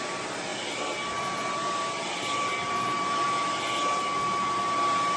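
Handheld hair dryer running steadily while blow-drying hair: an even rush of air with a steady motor whine over it.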